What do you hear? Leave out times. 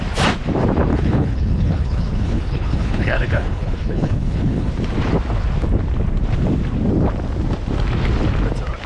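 Wind buffeting the microphone over the rush of a shallow, rippling river, with a few sharp knocks and splashes.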